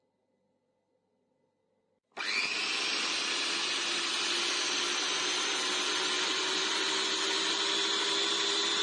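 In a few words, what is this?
food chopper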